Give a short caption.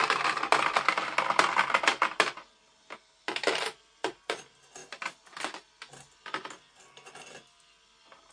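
Coins dropped into toy Tipping Point coin-pusher games, clattering down the playfield and onto the pusher shelves.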